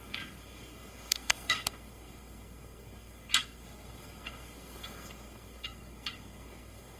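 Wooden beads on a bead-maze toy clacking against each other and the wire loops as they are pushed along: scattered sharp clicks, a quick run of four about one and a half seconds in, and the loudest click about three and a half seconds in.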